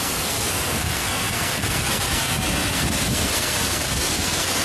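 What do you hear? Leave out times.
Storm surf on the Black Sea in a six-point sea.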